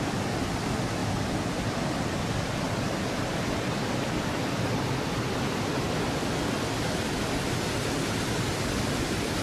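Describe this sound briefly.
A waterfall plunging into a pool: a steady rush of falling water.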